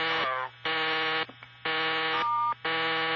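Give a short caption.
Telephone busy signal from a Bell System step-by-step community dial office.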